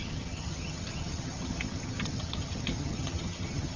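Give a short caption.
Gray squirrel gnawing kernels off a dried corn cob: scattered crisp clicks and crunches.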